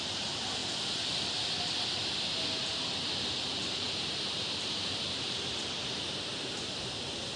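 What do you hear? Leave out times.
Waterfall rushing steadily.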